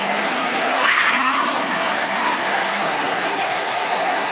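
A Ford Mustang and a third-generation Chevrolet Camaro launching side by side at full throttle down a drag strip. The engines climb in pitch and drop back at the gear changes. A short tyre squeal comes about a second in.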